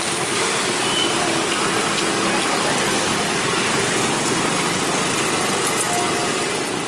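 Steady din of road traffic, a continuous hiss over a low engine hum from passing vehicles.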